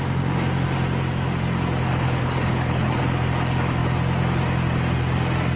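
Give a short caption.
1958 Cockshutt 540's four-cylinder flathead engine idling steadily, heard up close, its speed shifting slightly a few times.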